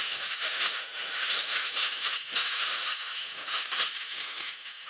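Scratchy, irregular rubbing and scrubbing as the engine's intake mating surface is wiped clean after a spray of carb cleaner.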